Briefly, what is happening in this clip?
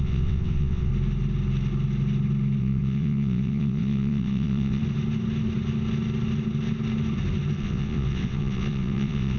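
Motorcycle engine running steadily at highway cruising speed, mixed with wind and road rush on the bike-mounted microphone.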